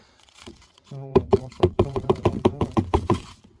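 Plastic tubs and a plastic bottle being handled, with crinkling and a quick run of clicks and taps as Tannerite powder is poured into the bottle. A man's voice runs over it from about a second in.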